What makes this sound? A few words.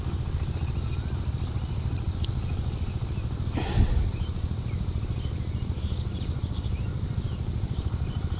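background hum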